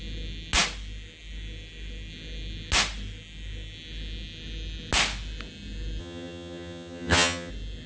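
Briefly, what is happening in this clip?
High-voltage sparks from the ignition coil of a homemade 12 V electric fence energizer.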